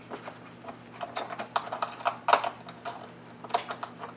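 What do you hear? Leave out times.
Small machine screws clicking as they are handled and set down on a workbench: a run of light, irregular clicks over a faint steady low hum.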